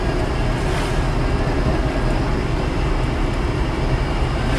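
Mitsubishi Kuda 1600 cc petrol engine and road noise heard from inside the cabin while cruising at about 50 km/h, a steady low drone with a rush of tyre and wind noise. A brief whoosh, like a passing vehicle, near the end.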